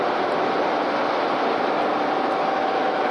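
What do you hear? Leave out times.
Robotic polishing wheel spinning against a metal seat frame: a steady whine over a rushing, grinding noise, swelling a little now and then as the wheel works across the part.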